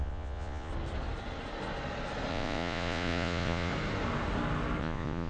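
Steady engine and road noise from a 1998 Sprinter diesel motorhome on the move, with a rushing noise that grows louder through the middle.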